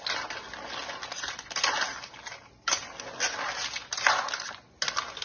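Clams in their shells clattering against each other and a frying pan as a metal spoon stirs them, with clinks and scrapes in repeated strokes about once a second.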